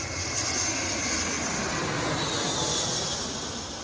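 Airbus A320neo-family jet airliner flying low overhead on landing approach, its engines a loud steady rush. A high whine falls in pitch through the middle of the pass.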